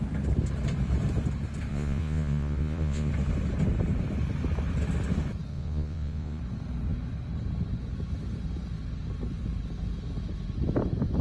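Low, steady diesel rumble of a loaded Daewoo dump truck driving away on a dirt road, mixed with wind buffeting the microphone. The higher hiss thins out about halfway through, and a few short knocks come near the end.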